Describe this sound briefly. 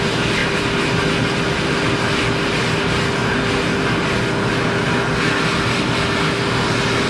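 Dog grooming blower dryer blowing air steadily through its hose: a constant rush of air with a steady motor whine underneath.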